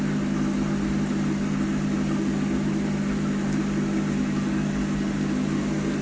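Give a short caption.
Aquarium pump humming steadily, with a low mains-like drone under a constant hiss of water and air bubbling.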